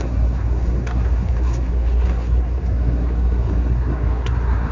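Distant road traffic: a steady low rumble, with a few faint clicks.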